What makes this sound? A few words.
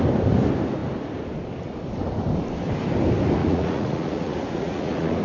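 ocean waves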